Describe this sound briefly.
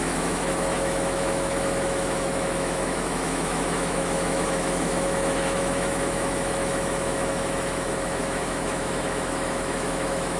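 Truck engine running steadily to power an HDS loader crane's hydraulics while it lowers a pallet of concrete blocks, with a steady whine that drops out and returns a few times.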